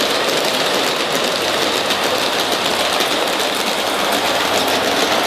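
LGB G-scale diesel locomotive running along the track, its electric gear motors whirring steadily and its wheels rolling on the rails.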